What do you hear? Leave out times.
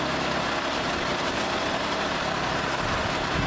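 Small weed eater engine running steadily, spinning a 12-volt DC motor used as a generator. A steady tone sits over the engine noise.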